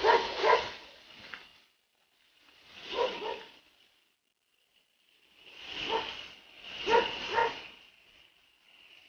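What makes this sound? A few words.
dog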